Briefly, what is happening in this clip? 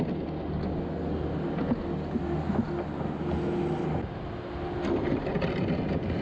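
Skid-steer loader engine running steadily under load while clearing snow.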